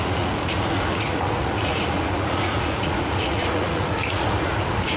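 Vegetable peeler scraping the skin off a raw potato in short, quiet strokes, about one or two a second.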